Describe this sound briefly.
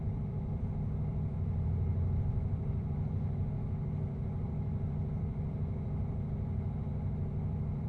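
Passenger train running steadily through a tunnel, heard from inside the driving cab.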